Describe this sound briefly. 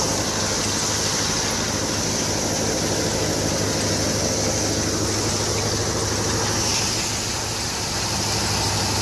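Engine-driven wheat thresher running steadily while threshing: a constant engine hum with a steady high hiss from the machine over it.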